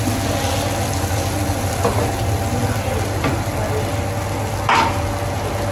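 Cashew-and-tomato gravy paste sizzling as it fries in oil in a pan, stirred now and then, with a sharp clink of the spoon against the pan about five seconds in.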